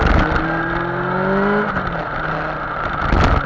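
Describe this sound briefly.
Yamaha R6 sport bike's inline-four engine through an aftermarket Viper exhaust, accelerating in repeated rising sweeps, each cut off by a gear change, with steadier cruising stretches between. A few sharp cracks stand out now and then.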